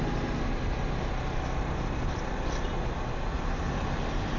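Riding noise from a Honda CBR150R's single-cylinder engine at about 35 km/h: loud, steady wind rush on the microphone, with the engine running underneath and road traffic around.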